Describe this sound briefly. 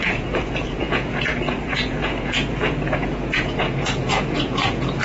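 A person chewing a mouthful of rice and pork.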